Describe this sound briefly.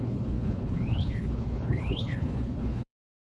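Northern cardinal calling.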